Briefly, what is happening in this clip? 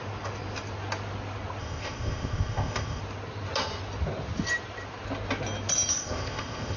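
Scattered metal clinks and clanks of bolts, hand tools and sheet-metal covers being handled while an RT140 diesel engine is taken apart, over a steady low hum.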